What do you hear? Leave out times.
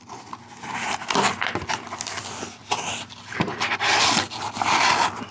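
A small metal blade slitting packing tape along the seam of a corrugated cardboard box, with scattered clicks and short scrapes.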